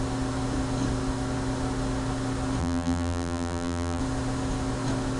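Steady electrical mains hum, a constant low drone with faint hiss behind it, unchanging throughout.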